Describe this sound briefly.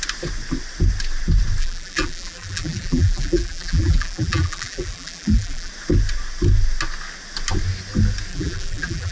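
Water sloshing and slapping against a small boat's hull, in uneven surges, with scattered sharp knocks and clicks throughout.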